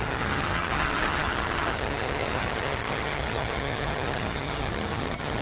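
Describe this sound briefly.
Steady road noise of a vehicle driving on a rain-soaked road: tyres hissing through water over a low engine hum, with rain.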